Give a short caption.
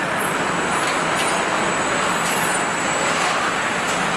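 Steady din of a car assembly-line floor: an even wash of machinery and workshop noise with faint steady high-pitched whines, unchanging throughout.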